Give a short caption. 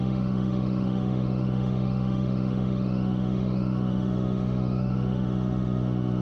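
Tractor engine running steadily while pulling a bush hog mower.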